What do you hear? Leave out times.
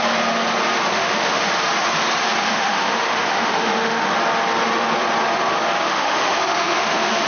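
Trenitalia E.402 electric locomotive's cooling blowers and electrical equipment running, a loud steady rush with faint steady whining tones close alongside the locomotive.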